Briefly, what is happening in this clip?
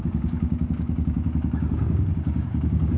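A Suzuki GD110 motorcycle engine runs steadily, fitted with a Nibbi 24mm carburettor and a mushroom high-flow air filter.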